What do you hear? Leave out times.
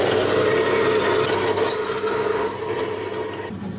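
Small Proxxon DB 250 mini wood lathe running steadily while a hand gouge cuts a spinning wooden handle blank, the motor hum mixed with the scrape of the cut. Before that come a shorter stretch of a running machine and a quiet pause with handling clicks.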